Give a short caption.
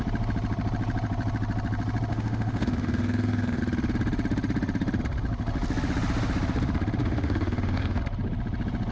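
Suzuki DR650's single-cylinder four-stroke engine running as the bike is ridden, its revs rising and falling a few times as the throttle opens and closes.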